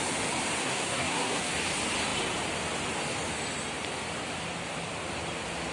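Steady city road traffic noise: a constant wash of passing cars and buses.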